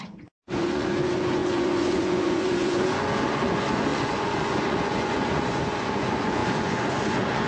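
Boat's outboard motor running under way, with steady rushing wind and water noise; its pitch rises a little about three seconds in. It starts suddenly under a second in and cuts off just before the end.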